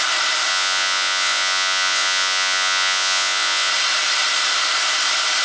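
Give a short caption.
A machine running steadily: a constant mechanical drone with a few fixed hum tones, unchanging throughout.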